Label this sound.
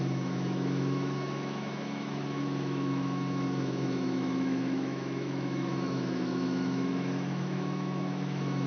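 vacuum cleaner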